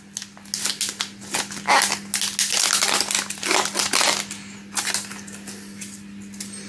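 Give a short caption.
Foil wrapper of a trading-card booster pack crinkling in irregular crackles as the pack is opened by hand and the cards are pulled out.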